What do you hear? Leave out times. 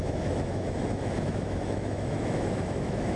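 Car lapping a race track, heard from a camera on its hood: heavy wind buffeting on the microphone mixed with engine and road noise.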